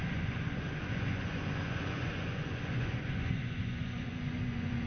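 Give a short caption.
Honda CBR600RR's inline-four engine running under heavy wind rush on the microphone.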